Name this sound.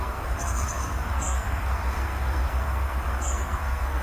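birds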